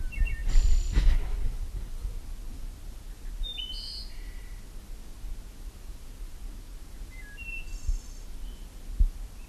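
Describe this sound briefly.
Garden birds chirping and calling in short, scattered notes over a low steady background rumble.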